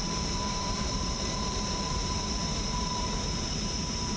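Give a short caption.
Tornado GR4's RB199 jet engines running on the ground with a steady whine.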